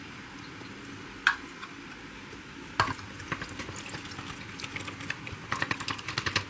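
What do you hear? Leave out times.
Scattered light clicks and knocks of small objects being handled.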